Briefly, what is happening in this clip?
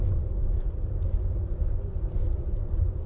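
Wind buffeting an action camera's microphone: a steady, gusting low rumble with a faint hum above it.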